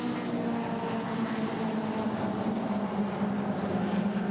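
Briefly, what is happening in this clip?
Several Caterham Seven race cars passing at racing speed, their engine and exhaust notes overlapping into one steady sound that shifts a little in pitch as the cars go by.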